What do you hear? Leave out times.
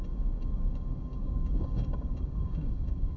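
Car driving along a paved road, heard from inside the cabin: a steady low rumble of engine and tyres, with a thin steady whine and a few sharp clicks.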